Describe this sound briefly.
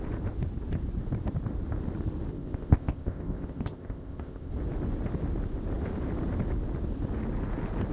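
Wind rushing over the microphone at the bow of a moving ship, a steady low rumble, with the wash of the sea beneath it and scattered faint short splashes.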